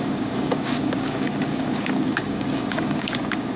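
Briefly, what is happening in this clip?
Palette knife spreading acrylic gel medium over card stock: scattered faint clicks and scrapes over a steady low background hum.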